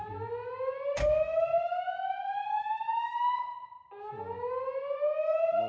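Fire alarm speakers sounding a slow whoop evacuation tone: two long rising sweeps in pitch, the second starting about four seconds in. A sharp click comes about a second in.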